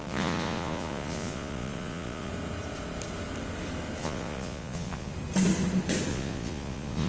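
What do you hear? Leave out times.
Sharp cracks of baseballs being struck and caught, echoing through a large hall, over a steady low hum.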